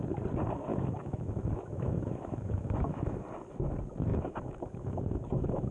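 Muffled, uneven rumbling and buffeting on a GoPro camera sitting in murky river water, with many small irregular knocks of water moving against its housing.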